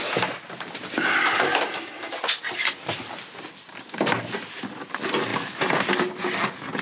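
Hands-on handling noise: irregular knocks, clicks and rustling as electrical cables are sorted and pushed into place at the back of a wooden cabinet.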